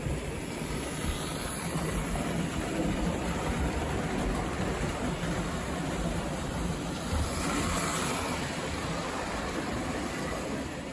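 Lionel O-gauge toy train running past on tubular three-rail track: a steady rumble of wheels and motor that builds after a couple of seconds, is loudest about seven to eight seconds in, and eases off near the end.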